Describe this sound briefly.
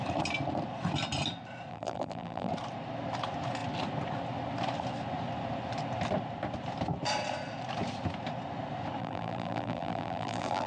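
Carrier gas furnace running with its newly replaced inducer fan motor: a steady whirring hum.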